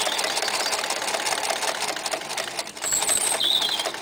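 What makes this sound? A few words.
sewing machine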